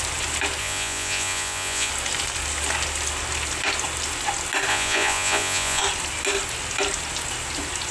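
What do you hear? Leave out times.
Ground pork and onions sizzling in a frying pan while a metal spoon stirs them, with frequent sharp clicks and scrapes of the spoon against the pan.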